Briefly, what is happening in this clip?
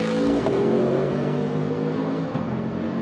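2018 Bentley Continental GT3 race car's 4.0-litre twin-turbo V8 accelerating past and away.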